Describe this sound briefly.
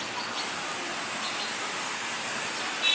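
Steady outdoor background noise with a few faint, short high chirps.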